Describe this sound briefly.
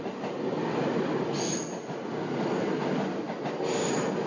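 JR West 223/225-series electric commuter train running past close by, its wheels rumbling and clattering over the rail joints.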